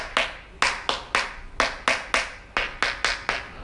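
A wooden stick tapping on patio floor tiles, quick sharp strikes about three or four a second. The tiles sound hollow because the mortar bed did not bond to the concrete slab beneath.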